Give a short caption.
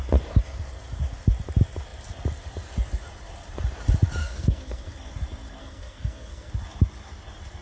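Model train running on the layout's track: irregular short low thumps and clicks, the wheels knocking over rail joints, over a faint steady hum.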